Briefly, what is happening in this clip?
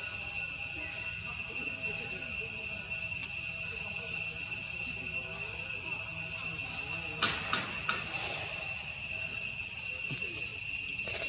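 Insects shrilling in a steady, high-pitched chorus over a low, even rumble, with a few brief clicks.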